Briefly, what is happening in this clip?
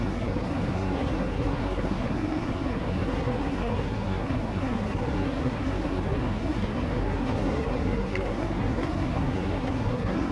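A sailboat's engine running steadily while under way, a constant drone over the hiss of wind and water.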